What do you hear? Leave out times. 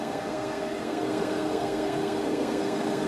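CNC router spindle running steadily with its dust extraction as it mills a mahogany strip.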